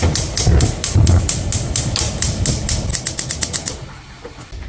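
Gas stove burner's spark igniter clicking about four times a second, the clicks quickening toward the end, then stopping once the burner lights. A couple of dull bumps come in the first second or so.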